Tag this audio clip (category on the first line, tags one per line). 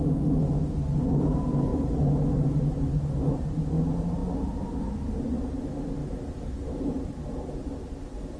Soundscapes > Nature
alice-holt-forest
field-recording
nature
phenological-recording
raspberry-pi
natural-soundscape
soundscape
meadow